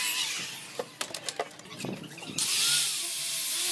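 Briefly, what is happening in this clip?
Electric drill fitted with a wire cup brush and sanding pad, scouring rust off a steel rake head. It comes in three separate runs of harsh grinding, with the motor's whine rising and falling in pitch.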